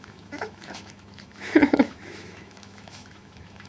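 Cocker spaniel puppies eating from food bowls: faint chewing, smacking and small clicks. One short, louder voice-like sound comes just under two seconds in.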